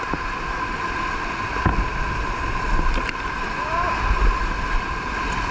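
Whitewater rapids rushing and splashing against an inflatable raft, with wind buffeting the microphone. A brief faint shout comes about four seconds in.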